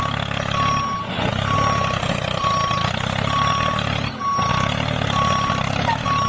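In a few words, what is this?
model tractor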